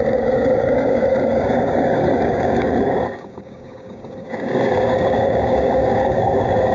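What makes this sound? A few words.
boat engine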